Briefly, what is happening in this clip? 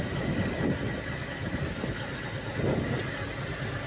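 Boat engine running steadily.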